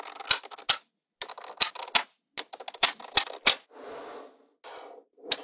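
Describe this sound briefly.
Small magnetic balls clicking and snapping together in quick runs of sharp clicks, with stretches of rattling as they roll and jostle against each other.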